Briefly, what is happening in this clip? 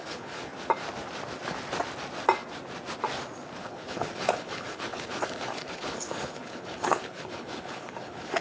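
A fork mixing flour into beaten eggs in a glass bowl: rapid scraping and tapping of the tines against the glass, with several louder clinks that ring briefly.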